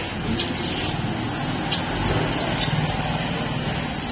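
Small birds chirping in short high notes every second or so, over a steady background rumble.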